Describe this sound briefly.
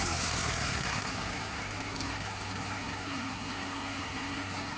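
Mahindra Arjun 555 DI tractors' diesel engines working hard under load while one tows the other out of deep mud.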